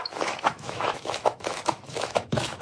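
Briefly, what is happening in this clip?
Hands squeezing, stretching and folding thick slime.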